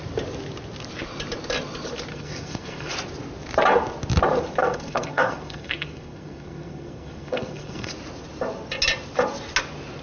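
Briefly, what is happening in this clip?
Hand ratchet clicking in short runs, with socket and metal parts clinking, as exhaust manifold mounting studs and nuts are run in by hand. The clicks come in bursts.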